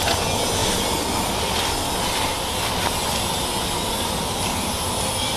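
Steady background hiss with no distinct events, then a couple of very short hisses from an aerosol spray-paint can near the end.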